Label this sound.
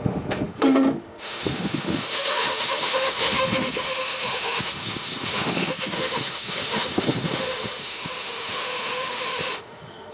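hose spray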